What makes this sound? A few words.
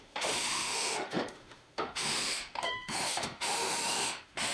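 electric ratchet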